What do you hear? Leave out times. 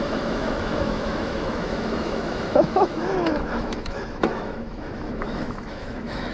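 A mountain bike rolling fast over a dirt singletrack: steady tyre noise with the bike rattling and knocking over rough ground.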